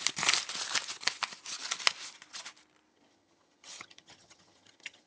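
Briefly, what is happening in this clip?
Packaging crinkling and rustling as it is handled.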